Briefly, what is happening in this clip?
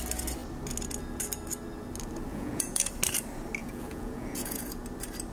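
Steel pliers clicking and clinking against stainless safety wire and a steel fishing hook as the wire is wrapped tight around the hook shank. The sharp clicks come irregularly, bunched a few at a time.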